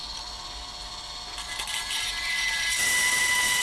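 Bandsaw running with a steady high whine, then louder with a hissing cut from about three seconds in as the blade saws a small steel part.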